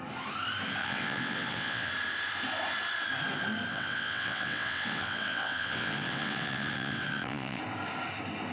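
Toshiba electric drill, rigged as a makeshift lathe, spinning up in the first half-second and then running at a steady high whine. The whine drops out about seven and a half seconds in.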